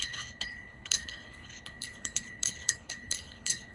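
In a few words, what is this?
stirring rod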